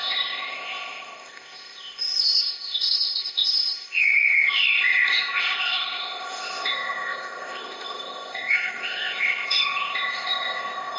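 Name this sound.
wind chime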